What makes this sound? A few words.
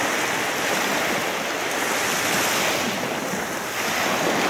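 ocean waves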